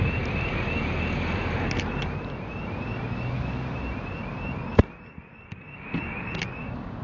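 Wind and road noise from a bicycle ride along a town street, fading about two-thirds through, with a small high chirp repeating about three times a second and a few sharp knocks, the loudest just past the middle.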